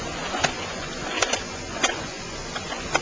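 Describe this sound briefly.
Steady hiss of camcorder recording noise.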